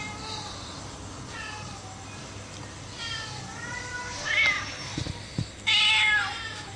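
A cat meowing repeatedly: about five meows, the loudest about five and a half seconds in.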